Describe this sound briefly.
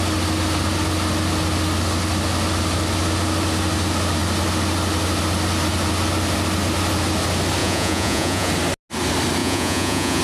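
Diesel engine of a PBR-400U-RS ballast regulator running steadily with a deep hum, the machine working slowly along the track.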